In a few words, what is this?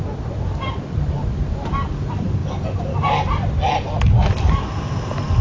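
poultry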